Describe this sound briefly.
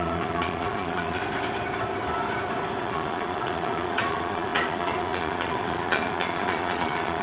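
Small caterpillar-shaped kiddie roller coaster running on its steel track: a steady rumbling hum from the train.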